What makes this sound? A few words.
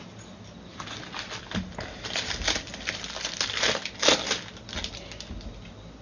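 card pack wrapper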